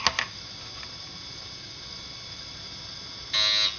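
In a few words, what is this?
drill grinder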